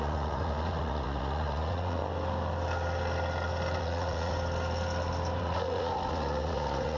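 Vermeer SC1152 stump grinder running steadily at working speed, its engine drone carrying a steady whine from the spinning cutter wheel as the wheel is brought down over the stump.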